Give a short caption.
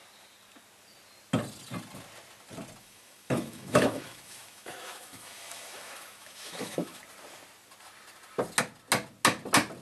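Copper hammer tapping the motor's mounting pin through the pillar drill's head.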